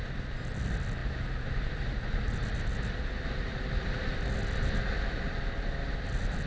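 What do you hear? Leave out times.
Yamaha XJ6 Diversion's 600 cc inline-four engine running on the move, a steady low drone with its pitch rising gently a few times, under a constant rush of wind and road noise on the bike-mounted camera.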